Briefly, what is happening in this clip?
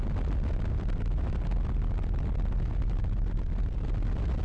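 Heavy wind buffeting the microphone at the open door of a flying helicopter, blended with the helicopter's rotor and engine noise.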